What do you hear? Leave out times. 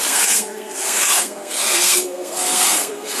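Two-man pit saw ripping a big log lengthwise.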